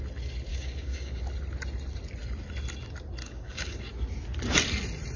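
Footsteps scraping and crunching along a dry, grassy pond bank over a steady low rumble, with one louder scrape about four and a half seconds in.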